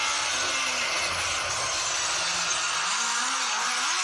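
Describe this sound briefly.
Honda CBR1000F inline-four engine driving an off-road buggy at speed. Its pitch climbs steadily under acceleration.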